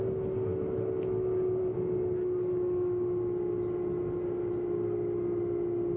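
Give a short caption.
Keio Series 8000 electric train running, heard from inside the car: a constant rumble of wheels on track under a strong humming tone that slowly falls in pitch, with fainter higher tones falling along with it.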